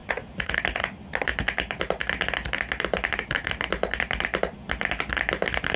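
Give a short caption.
Fast, continuous typing on a mechanical keyboard fitted with Mintcaps BCP switches: a dense stream of key clacks with a few brief pauses.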